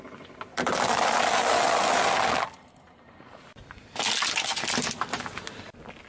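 A car tyre rolling over dry spiral pasta, crushing it with a dense crunching for about two seconds. After a short lull, a second crushing, of white balls in a clear plastic tray, gives a burst of sharp cracks and crackles for nearly two seconds.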